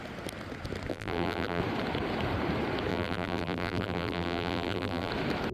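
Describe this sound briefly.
Heavy typhoon rain and a swollen, muddy river in flood rushing, a dense steady wash of water noise with scattered drop clicks.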